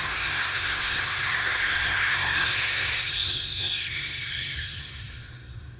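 A steady high hiss with a faint whistling edge, a brief sweep about three and a half seconds in, then fading away over the last two seconds.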